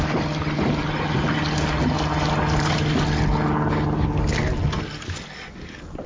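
Baitcasting reel being cranked to bring in a small hooked bass, a steady whir that stops about four and a half seconds in as the fish is lifted clear of the water.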